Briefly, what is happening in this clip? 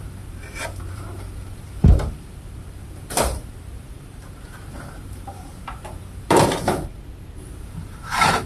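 Stiff clear plastic toy packaging being cut and pulled open by hand: irregular crinkles, clicks and taps.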